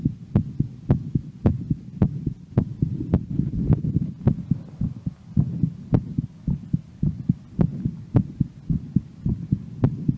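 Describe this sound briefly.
A woman's heartbeat after exercise, picked up close to the chest.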